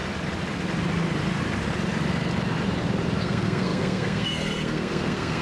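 Three-wheeler auto-rickshaw and motorcycle engines running at low speed through shallow flood water: a steady low engine drone over a wash of water noise. A short high tone sounds about four and a half seconds in.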